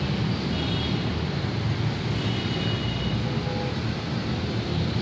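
Steady low rumbling background noise with no distinct events, with a few faint high tones near the middle.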